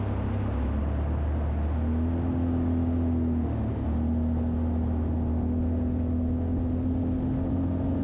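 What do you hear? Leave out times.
Jet ski engine running under way over a steady rushing noise.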